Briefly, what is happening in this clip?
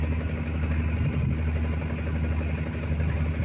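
Inboard diesel engine of a wooden fishing boat running steadily at low speed, a low, even throb that does not change.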